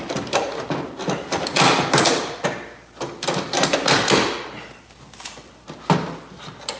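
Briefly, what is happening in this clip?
Irregular plastic clicks, knocks and rattles as a Porsche 991 tail light is pushed and wiggled against the body, trying to seat. It won't slide in properly because a mounting bolt was done up a little too tight.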